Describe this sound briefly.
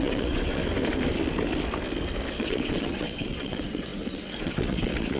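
Mountain bike riding over a dirt singletrack: a continuous rumble of tyre and wind noise with frequent short clatters and rattles from the bike over bumps.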